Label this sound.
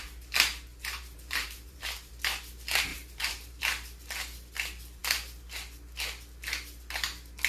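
spice grinder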